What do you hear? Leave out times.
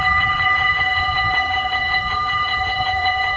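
Dutch level-crossing warning bell ringing rapidly and steadily, the warning that the crossing is closing for an approaching train.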